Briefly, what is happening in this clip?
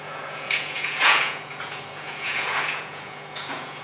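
Paper book pages being leafed through and turned close to a microphone.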